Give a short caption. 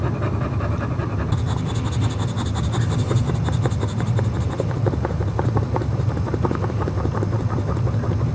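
Pregnant Boxer bitch panting steadily in a run of quick, even breaths while in labor.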